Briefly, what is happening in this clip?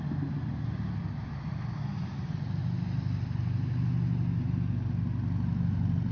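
Ferrari Roma's 3.9-litre twin-turbo V8 running, a low engine note that holds fairly steady with small shifts in pitch.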